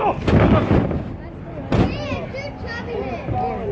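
A wrestler's body slamming down onto the canvas-covered wrestling ring: a loud crash about half a second in, then sharper single smacks on the mat about two seconds in and again near the end, over shouting from the crowd.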